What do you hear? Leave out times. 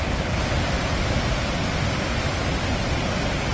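Steady rushing roar of Victoria Falls' waterfall and the Zambezi rapids in the gorge below, with wind rumbling on the microphone.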